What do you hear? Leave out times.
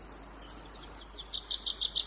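Chorus of cicadas in a steady, high-pitched drone.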